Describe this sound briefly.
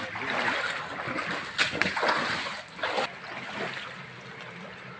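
Floodwater splashing and trickling around an inflatable rescue boat, with a few sharp knocks.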